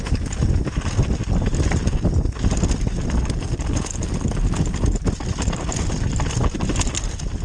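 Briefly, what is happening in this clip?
Mountain bike ridden fast down a rough dirt trail, heard through a GoPro mounted on the bike: a constant clatter and rattle over roots and bumps, with tyre rumble and many small knocks.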